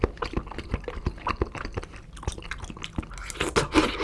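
Close-miked wet chewing of raw salmon slices in sauce: a steady run of soft, sticky mouth clicks and squishes, louder for a moment near the end as another piece goes into the mouth.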